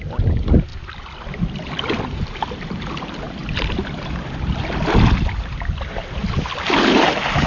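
Water splashing and streaming as a cast net is hauled dripping out of shallow river water and a person wades through it, with wind rumbling on the microphone; a bigger splash near the end as the net is swung out for the next throw.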